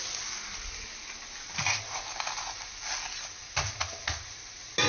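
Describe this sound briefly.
Egg-and-greens stir-fry sizzling in a non-stick kadai, with a steady frying hiss. A wooden spatula stirs it, scraping and knocking against the pan in short clatters.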